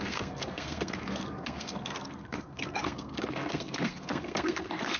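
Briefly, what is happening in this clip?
A Leonberger puppy splashing water with its paws in a shallow plastic paddling pool, in irregular quick splashes.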